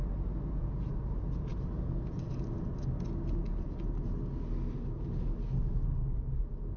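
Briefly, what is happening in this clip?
A 2022 Audi A3 35 TFSI's 1.5-litre turbocharged four-cylinder engine and road noise heard from inside the cabin while driving: a steady low rumble, with a few sharp clicks.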